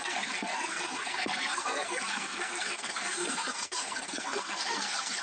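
Jet of water from a hose spraying onto a tractor-mounted rotavator, a steady hiss and splatter of water on metal. A short sharp squeak about one and a half seconds in.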